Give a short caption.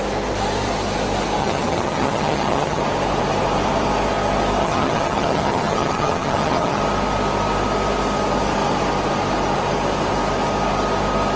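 Old 480 diesel tractor engine running steadily while driving a wheat thresher, the thresher's whirring mixed in with the engine.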